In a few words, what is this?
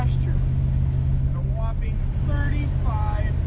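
truck engine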